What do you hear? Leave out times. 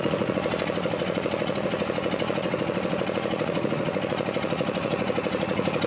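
An engine runs steadily with a rapid pulsing, under the crackle and hiss of stick (arc) welding on the steel excavator bucket.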